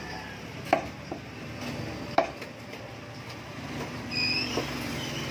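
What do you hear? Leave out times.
A large knife chopping through yellowfin tuna on a wooden block.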